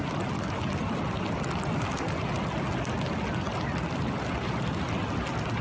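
Light rain falling on water, the single drops heard as scattered soft ticks, over the steady rush of a flowing river.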